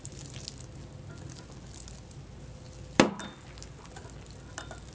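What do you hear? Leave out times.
Flick cuts with a Schrade SCHF44 double-edged dagger striking a hanging water-filled plastic jug.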